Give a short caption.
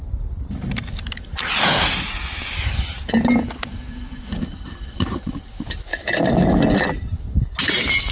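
Glass containers smashing on a hard surface: several sharp impacts with shards clinking.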